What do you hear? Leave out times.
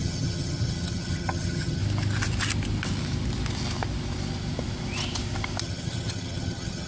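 A steady low mechanical hum, with a few faint clicks and paper rustles as a printed paper checklist is handled.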